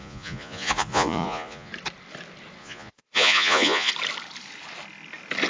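A small hooked fish splashing at the water's surface as it is reeled in to the bank, loudest about three and a half seconds in.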